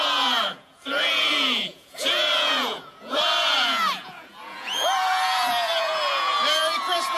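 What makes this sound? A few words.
crowd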